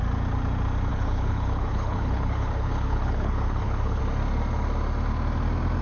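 Motorcycle engine running steadily as the bikes set off, with a faint rise in pitch near the end.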